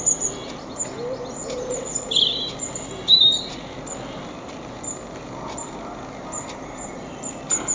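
Small birds chirping: high, thin notes in quick runs of four or five, with a few lower notes about two and three seconds in.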